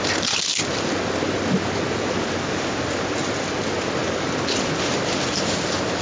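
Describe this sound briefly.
Steady rushing of a fast river.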